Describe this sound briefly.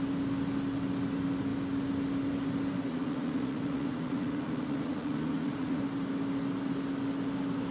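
Steady mechanical drone of idling emergency vehicles, holding one constant pitch over a hiss.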